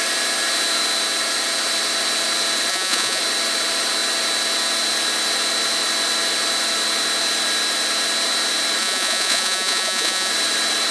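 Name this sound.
drill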